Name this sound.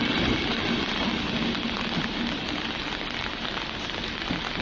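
train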